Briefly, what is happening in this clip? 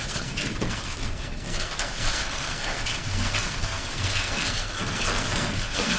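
Many press camera shutters clicking in quick, irregular flurries over a steady low room hum.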